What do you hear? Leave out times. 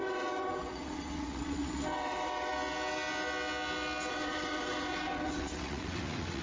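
Union Pacific diesel locomotive's air horn blowing a series of about eight blasts, mostly long with a few short ones, as the grain train approaches the grade crossings. Between blasts there is a low rumble from the train, growing as it nears and the hopper cars pass.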